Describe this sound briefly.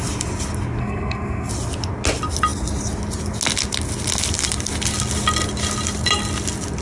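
A soap-soaked block of gym chalk squeezed and crushed by hand on a ceramic plate: soft crumbling and crunching, broken by about ten sharp clicks and snaps as pieces break off or knock against the plate.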